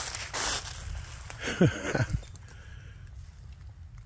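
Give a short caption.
Footsteps crunching through dry fallen leaves in a series of steps.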